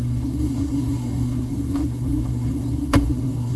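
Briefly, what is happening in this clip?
A few light metallic clicks and knocks as a Honda ATC250R engine side cover is handled and seated against the crankcase, over a steady hum.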